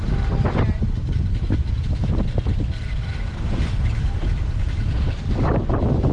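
Steady low rumble of a moving bicycle ride: wind buffeting the microphone and tyres rolling over pavement, with brief voices of people nearby.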